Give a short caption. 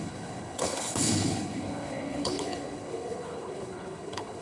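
A few sharp knocks and clicks.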